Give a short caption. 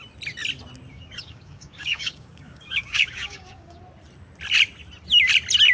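Common mynas chattering: many short, harsh squawks and chirps in quick runs, over and over with brief gaps.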